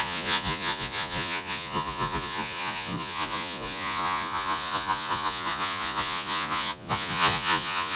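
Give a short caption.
Quick, irregular scratchy rubbing strokes on a rough wooden shingle, as brown wax is worked into the board's edges.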